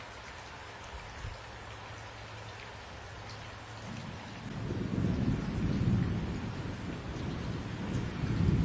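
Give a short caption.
Steady rain falling.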